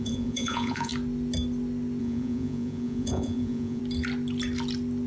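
Milk poured into a glass mixing bowl of whisked eggs and oil, with a few faint splashes and clinks against the glass, over a steady low hum.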